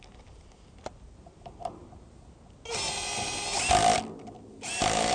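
Cordless power driver run in two short bursts, the first about a second and a half long and the second under a second, fastening a height-sensor paddle's hardware. A few faint clicks of handling come before it.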